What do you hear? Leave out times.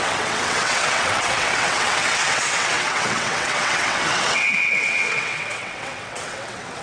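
Steady crowd noise from spectators in an ice hockey rink, a dense wash of voices and shouting over the play.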